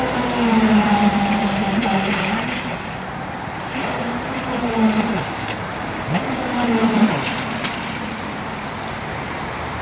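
Brushless electric motor of a Thundertiger Avanti 3S RC speedboat whining in three throttle bursts: the pitch jumps up as the throttle opens, holds, and drops away as it is let off. The last burst ends about seven and a half seconds in.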